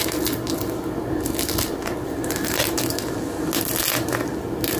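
Crisp crust of a freshly baked artisan loaf crackling faintly under a pressing finger: one sharp crack about three seconds in, then a cluster of crackles near four seconds and a last small one near the end. The crackle is the sign of a well-baked, crisp crust.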